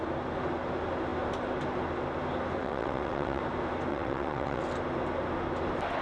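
Steady in-flight cabin noise of a Boeing 737-800: an even rush of airflow and engine noise with a low, constant hum beneath it.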